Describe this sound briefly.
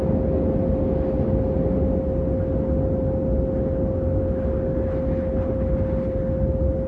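A single steady pure tone of a meditation 'frequency' track, held unchanged over a low, even rumbling noise.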